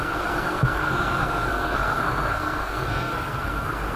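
Motorcycle riding noise heard from a camera on the moving bike: a steady drone of engine, tyres and wind, with a short loud blip just under a second in.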